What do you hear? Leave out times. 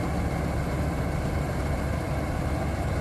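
Laverda M100 AL combine harvester running steadily under load while cutting and threshing wheat. Its engine and threshing machinery make a loud continuous drone.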